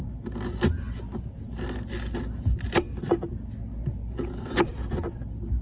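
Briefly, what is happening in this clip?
Kitchen knife cutting vegetables on a wooden cutting board: irregular sharp knocks of the blade on the board, with scraping and handling sounds between them.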